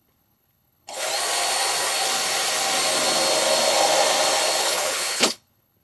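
Power drill driving a screw into the wooden base of a clothes rack. It starts about half a second in, runs steady and even for about four seconds, and stops suddenly with a short knock.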